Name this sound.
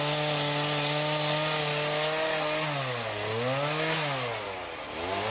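chainsaw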